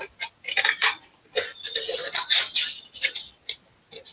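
Scissors cutting through painted paper: a run of short, irregular snips.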